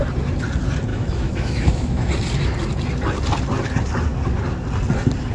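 A dog panting during rough play, with scattered light scuffs and taps throughout.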